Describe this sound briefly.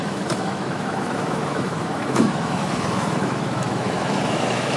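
A motor vehicle passing.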